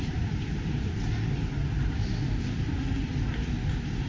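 Steady city street ambience: low traffic rumble with indistinct voices of passers-by.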